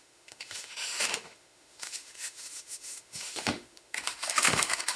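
Trading cards and a foil card pack being handled by hand: scattered soft rustles and taps, then a stretch of dense crinkling from the foil wrapper in the last second or so.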